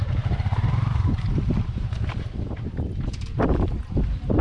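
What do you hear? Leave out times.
Small motorcycle engine running close by with a steady low pulse.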